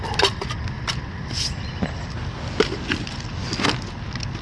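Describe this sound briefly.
Scattered light metal clinks and clicks as a folding steel hobo stove is handled and a brass spirit burner, windscreen and cook pot are set in place, with some rustling of leaves, over a faint steady hiss.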